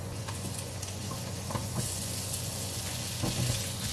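Ginger slices frying in hot cooking oil in a nonstick wok, a steady sizzle, with a couple of brief knocks and scrapes from a silicone spatula stirring them.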